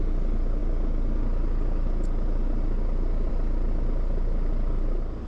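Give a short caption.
Outdoor air-conditioning condensing unit running steadily in cooling mode: the compressor's low hum under the rush of the condenser fan, while the system is being brought up to its refrigerant charge.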